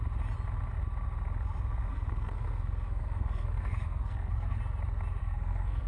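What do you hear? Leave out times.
Honda Rancher ATV engine running steadily while riding along a dirt track, heard from a camera on the front rack, with a heavy low rumble from wind on the microphone.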